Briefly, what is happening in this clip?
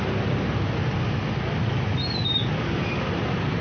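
Motor scooter engines running as scooters ride along a narrow street, over a steady din of traffic.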